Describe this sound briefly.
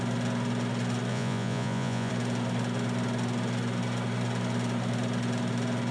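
Milling machine spindle running steadily at speed, turning an edge finder: a constant motor hum with an even hiss over it.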